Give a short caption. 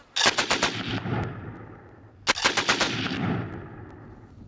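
Machine gun firing three short bursts of rapid fire, each trailing off in a long echo.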